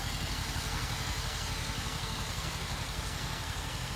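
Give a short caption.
Mercedes-Benz G550's V8 engine idling steadily with a low, even pulse.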